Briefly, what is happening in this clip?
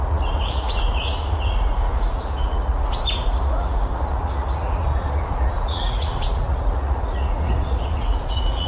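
Steady low rumble and hiss of open outdoor ambience, with many short, faint high chirps scattered throughout.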